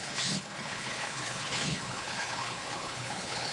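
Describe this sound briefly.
Class 52 steam locomotive 52 4867 working under steam.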